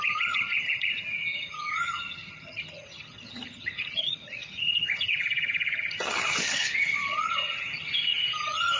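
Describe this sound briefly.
Several forest birds calling over one another.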